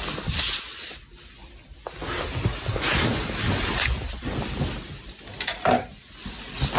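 Rustling and handling noises with a few short knocks, the loudest near the end.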